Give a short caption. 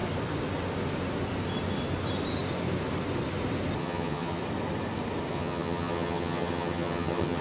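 Floodwater rushing and pouring over a wall: a loud, steady rush of water.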